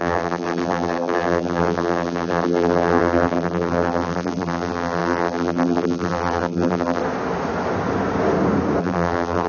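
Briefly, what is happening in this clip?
Jet engine noise from a twin-engine Boeing 757 climbing out overhead after takeoff: a loud, steady, low rumble that swells and eases slightly.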